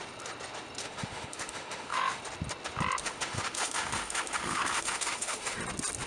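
Horse's hoofbeats on arena sand, a run of soft knocks that grows louder as the horse passes close about three and a half to four and a half seconds in. A few short louder noises come in the middle, the loudest about four and a half seconds in.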